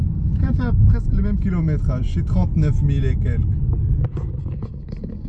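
A man talking over the steady low rumble of a Mercedes E550 coupé's V8 and road noise, heard from inside the cabin while driving.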